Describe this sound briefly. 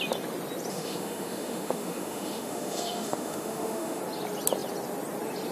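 Outdoor ambience: a steady background hush.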